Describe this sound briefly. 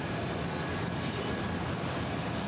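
A long string of auto-rack freight cars rolling past at steady speed: a constant rumble and rattle of wheels on rail, with thin steady squealing tones from the wheels over it.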